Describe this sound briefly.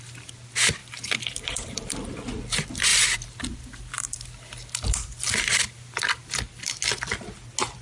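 Foam beads being worked into purple slime by hand: irregular sticky crackling, popping and crunching as the bead-filled slime is squeezed and folded. A faint steady low hum runs underneath.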